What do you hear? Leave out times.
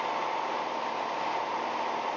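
A Piper Cherokee Six's six-cylinder piston engine and propeller running steadily during the landing over the runway, heard loud inside the cabin.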